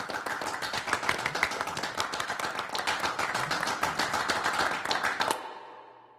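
A small group of people clapping their hands in brisk applause, which stops abruptly about five and a half seconds in, its echo fading over the next second or so.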